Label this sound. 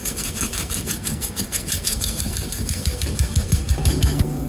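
sieve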